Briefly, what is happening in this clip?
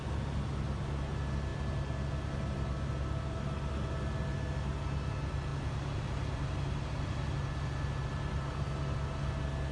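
Helicopter cabin noise in flight: a loud, steady low drone from the rotor and engine, with a thin, steady high whine over it.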